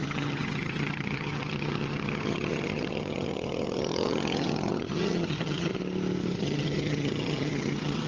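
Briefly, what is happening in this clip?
Several racing go-karts' modified flathead engines running hard on a dirt oval.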